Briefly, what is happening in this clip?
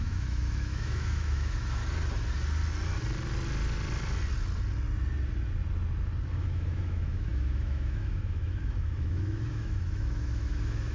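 BMW adventure motorcycle engine running, heard through an onboard microphone, its pitch rising a couple of times as the throttle opens, under a heavy low wind rumble.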